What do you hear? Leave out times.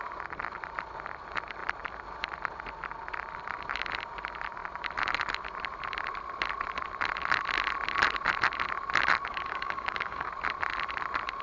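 1/10-scale RC monster truck driving over dirt and gravel, heard from a camera mounted on it: a steady high whine that slowly rises in pitch, with constant crackling and rattling clicks from the wheels and chassis.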